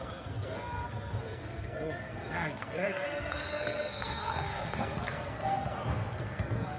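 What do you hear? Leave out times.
Basketball game sounds echoing in a large gym: the ball bouncing, short high sneaker squeaks, and players and spectators talking and calling out.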